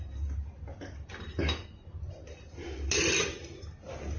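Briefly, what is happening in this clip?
Locking pliers gripping and twisting an old toilet-flange bolt in the floor, with faint metal scraping.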